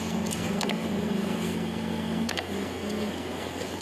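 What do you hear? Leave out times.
Factory machinery running with a steady hum, broken by scattered sharp clicks.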